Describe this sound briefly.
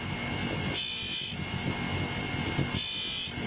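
Grinding wheel running steadily while the teeth of a steel hole saw are ground one at a time.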